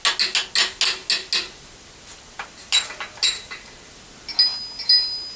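Light hammer taps on a blacksmith's chisel set against the hot steel of a forged bear's nose, marking the split lip. A quick run of about seven taps comes in the first second and a half, then a few spaced taps, the last two with a short high metallic ring.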